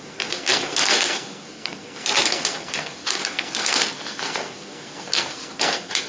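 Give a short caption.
Clear plastic bag crinkling and rustling in irregular bursts as hands rummage through the live rock packed inside it.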